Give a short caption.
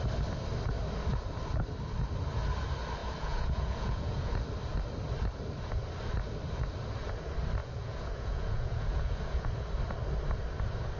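Wind rushing over the microphone of a galloping racehorse's rider.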